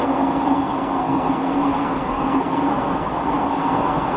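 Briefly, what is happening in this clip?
Warsaw metro train running through the tunnel, heard from inside the carriage: a steady rumble of wheels and motors.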